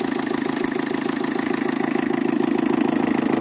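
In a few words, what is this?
diesel engine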